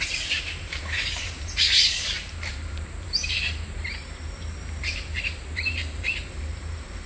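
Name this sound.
bird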